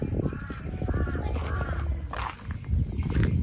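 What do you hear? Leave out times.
Footsteps on a muddy dirt track with low rumbling thumps.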